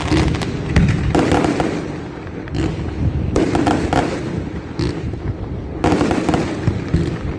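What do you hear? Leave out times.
Fireworks going off: aerial shells bursting in rapid, overlapping bangs and crackles.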